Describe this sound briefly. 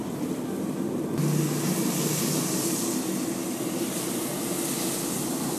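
Egg batter sizzling loudly in hot oil in a pan over a burner's roaring flame.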